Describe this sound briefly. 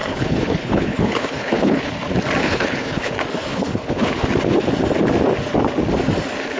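Mountain bike riding fast over a rocky dirt trail: wind rushing over the microphone mixed with the tyres crunching on gravel, and sharp clicks and rattles from the bike over the bumps. The noise swells and eases as the pace changes.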